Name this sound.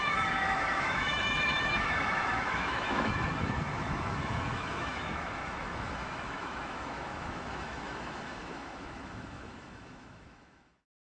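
siren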